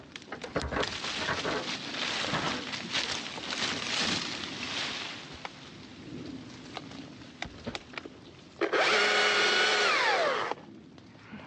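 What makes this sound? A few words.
chainsaw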